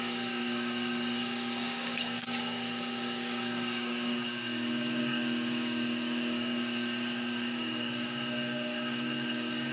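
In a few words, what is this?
potter's wheel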